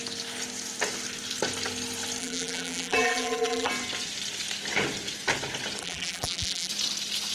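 Spicy Italian sausage pieces sizzling as they brown in butter and olive oil in a metal pan, a steady hiss. A spatula scrapes and taps against the pan now and then as the pieces are turned.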